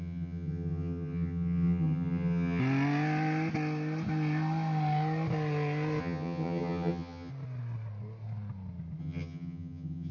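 V6 engine of a lifted three-door 4x4 revving up hard, held at high revs while the vehicle claws its way up a steep dusty slope, then dropping back to a low idle. There is a single sharp knock near the end.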